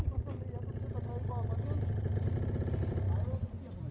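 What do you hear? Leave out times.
Enduro motorcycle engines running in a rocky gully: a steady idle close by while another dirt bike's revs rise and fall several times as it climbs over stones.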